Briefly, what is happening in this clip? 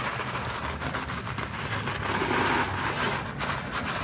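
Plastic bag rustling and crinkling as crispy French fried onions are shaken out of it and patter onto a casserole.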